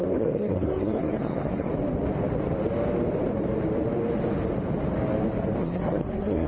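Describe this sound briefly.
Steady, loud wind rush over the microphone of a pole-mounted camera on a paraglider in flight, low and rumbling, with a faint wavering low tone running through it.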